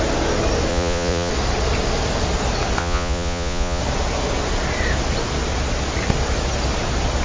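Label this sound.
wood pigeon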